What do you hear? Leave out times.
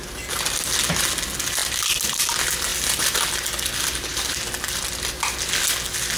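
Thin crinkly film being peeled off a freshly demolded carbon fiber landing gear part and crumpled in the hands.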